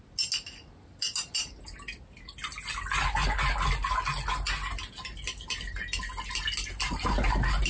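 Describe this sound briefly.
Liquid being poured and dripping in short spells.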